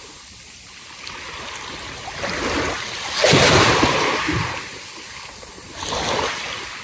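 Sea waves breaking and washing up the shore, each one a surge of rushing hiss that swells and fades: the biggest about three and a half seconds in, a smaller one about two and a half seconds later, and another building at the end.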